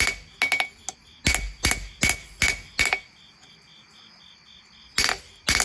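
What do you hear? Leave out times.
Hand hammer striking hot leaf-spring steel on an anvil, forging and thinning a knife blade's bevels.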